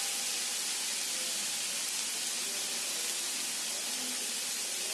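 Steady, high-pitched sizzling hiss of a beetroot bhaji (a dry vegetable dish) cooking in a steel kadhai.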